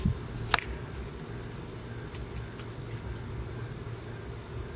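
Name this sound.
air rifle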